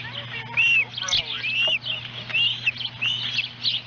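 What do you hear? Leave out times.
Juvenile ospreys chirping at the nest.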